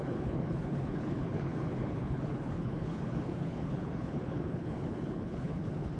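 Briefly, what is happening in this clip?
Subway train running through an underground station.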